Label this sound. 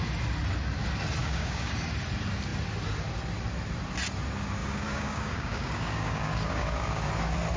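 road traffic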